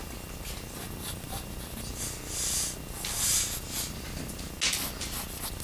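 Graphite pencil sketching on paper, with two longer scratchy strokes midway and lighter strokes around them, over a steady low hum. A single sharp tick comes near the end.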